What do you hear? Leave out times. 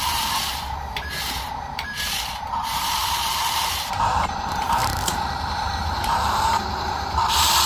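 Small electric motors and plastic gearboxes of toy RC construction vehicles whirring in spurts over a steady whine.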